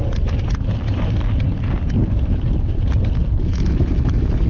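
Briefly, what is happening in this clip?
Mountain bike riding over a rough dirt track: wind rumbling on the microphone, with the knobby tyre crunching over gravel and a constant irregular clatter as the bike jolts over stones.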